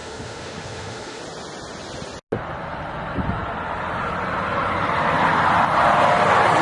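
Wind buffeting a phone microphone, then, after a sudden cut, a heavy truck approaching on a dusty road. Its engine and tyre noise grows steadily louder as it comes close, and its pitch drops as it passes near the end.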